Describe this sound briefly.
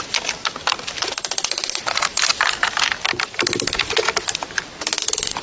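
Claw hammer tapping small nails into wood, many quick light strikes in irregular runs, with knocks of wooden slices and planks being set in place.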